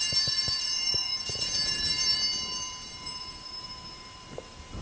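Altar bells (a cluster of small hand bells) shaken twice at the elevation of the chalice, each bout a bright jangling ring, then dying away over a few seconds.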